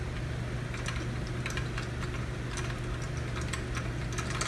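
Electric fan running with a steady low hum, blowing a wooden airplane whirligig's propellers round, with light irregular ticks over it. The sound cuts off suddenly near the end.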